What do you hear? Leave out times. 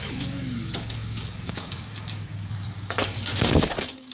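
Reversewing pouter pigeons cooing.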